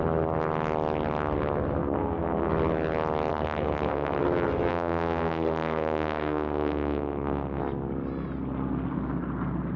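North American Harvard trainers' Pratt & Whitney R-1340 radial engines and propellers in an aerobatic display: a loud, steady engine-and-propeller drone whose pitch slowly falls as the aircraft pass, easing off somewhat in the last few seconds.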